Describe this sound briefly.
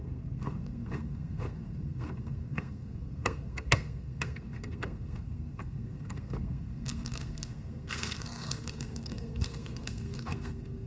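Handling of a small DVR's sheet-metal casing: scattered light clicks and metal taps as the cover and unit are fitted and turned over.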